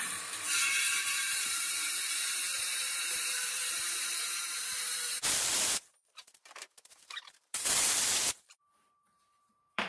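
Ryobi circular saw cutting a long straight cut through a white board for about five seconds, then cutting off sharply. A few shorter bursts of noise follow.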